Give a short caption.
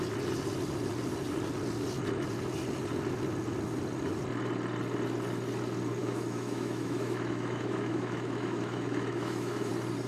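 Craftsman 12-inch wood lathe running steadily while the spinning pipe blank is hand-sanded.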